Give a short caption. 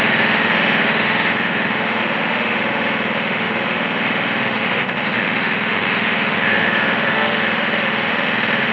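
Gasoline lawn mower engine running steadily at an even pitch.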